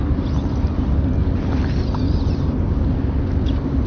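Steady low drone of a boat engine carrying over the water, with wind on the microphone.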